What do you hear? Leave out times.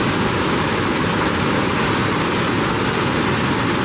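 Steady rushing of a waterfall, an even wash of falling water that holds at one level throughout.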